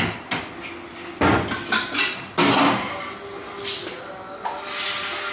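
Kitchen clatter: a few knocks and bumps of pots and cupboards, the loudest about one and two and a half seconds in. About four and a half seconds in, a tap starts running with a steady hiss, water for the pot.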